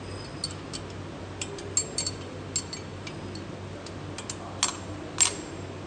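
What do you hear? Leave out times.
Irregular metal clicks and clinks of a spanner working the screws of a packing machine's date-printer mounting bracket as it is loosened to be shifted sideways.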